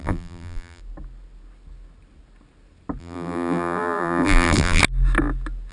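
Handling noise on a wing-mounted action camera: after a near-quiet stretch, rubbing and scraping start suddenly about three seconds in as a hand takes hold of the camera and its mount, with two sharp knocks close together near the five-second mark.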